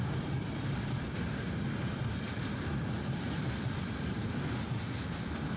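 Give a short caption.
Container freight train rolling past on its flat wagons: a steady, loud rumble of steel wheels on the rails.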